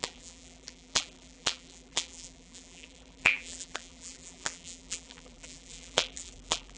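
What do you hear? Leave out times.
Knuckles cracking.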